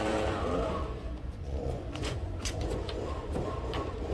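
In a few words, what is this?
brush cutter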